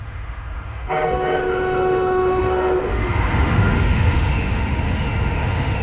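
Amtrak Siemens ACS-64 electric locomotive sounding its horn, a chord that starts suddenly about a second in and is held for about two seconds. The train then rushes past loudly, with a high whine falling in pitch as it goes by.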